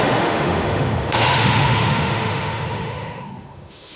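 Badminton racket hits on a shuttlecock: one sharp hit just after the start and a sharper crack a little over a second in, each echoing on and dying away in the hall.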